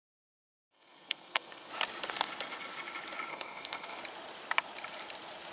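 Silence at first, then faint woodland ambience with scattered light ticks and rustles.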